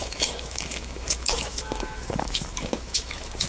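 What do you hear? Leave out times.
Close-up chewing of crispy-coated chicken: a steady, irregular run of crisp crunches and crackles as the breading is bitten and chewed.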